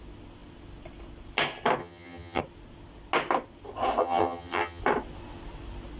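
Spice jars being handled and shaken over raw chicken wings in a plastic tub: about seven sharp clicks and knocks starting about one and a half seconds in, with a brief scratchy patch in the middle.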